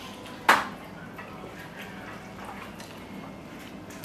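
Close-up eating sounds: one sharp click about a second in, then faint wet chewing and small mouth clicks.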